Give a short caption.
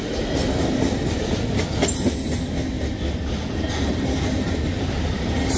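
Train running on the rails: a steady rumble of wheels on track.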